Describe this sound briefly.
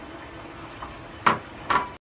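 Metal spoon clinking and tapping against ceramic bowls while noodles are scraped into the sauce and stirred.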